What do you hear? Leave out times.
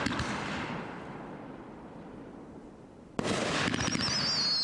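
Aerial shells from a 500-gram, 18-shot firework cake bursting overhead.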